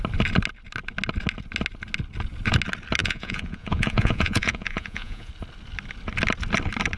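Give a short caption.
Mountain bike riding fast down a rough dirt trail: wind rushing over the camera's microphone, with the bike rattling and clattering over bumps and rocks in uneven spells.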